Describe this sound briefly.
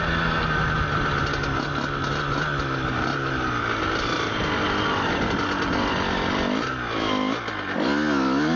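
Honda CR125 two-stroke single-cylinder motocross engine revving up and down under way, ridden gently on a burnt clutch.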